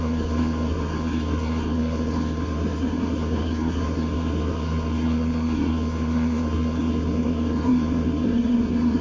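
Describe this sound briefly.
Single-engine light aircraft's piston engine and propeller droning steadily in flight, heard from inside the cockpit cabin: a constant-pitch hum that does not change.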